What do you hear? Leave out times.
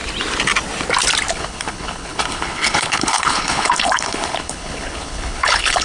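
Water sloshing and pouring in a few separate bursts as things are rinsed by hand in a river, with splashes, drips and small sharp clicks in between.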